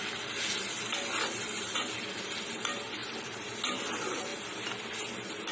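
Flat metal spatula stirring and scraping potatoes, tomatoes and spice paste in a kadai over a steady sizzle, with sharp clinks of the spatula against the pan about once a second.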